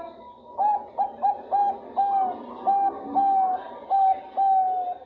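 Female zebra dove (perkutut, Thai 'bangkok' line) cooing a call to a male: a run of about ten clear notes, the first few short and quick, the later ones longer with a slight downward slide.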